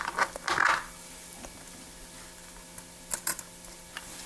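Light clicks and clinks of small steel lock picks and spacers being handled and slid onto the screw posts of a pick-tool handle. Two louder clicks come near the start, and a couple more about three and a half seconds in.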